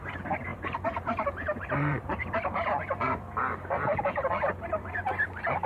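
A small flock of young African geese honking and chattering in short, overlapping calls as they peck at food on the ground.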